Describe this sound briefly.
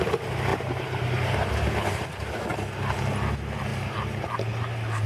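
Nissan GQ Patrol four-wheel drive's engine running low and steady as it crawls up a rutted dirt climb, its pitch rising and falling a little with the throttle.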